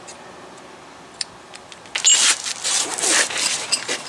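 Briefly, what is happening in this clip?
Torque wrench and socket working a leaf spring shackle bolt.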